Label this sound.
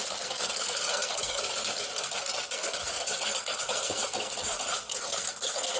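whisk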